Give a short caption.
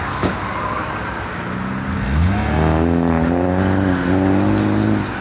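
Chevrolet Cobalt SS Turbo's turbocharged four-cylinder engine revving up and dropping back over and over as the car accelerates and brakes through an autocross course, with tyres squealing through the corners. It swells loud several times as the car comes nearer and fades between.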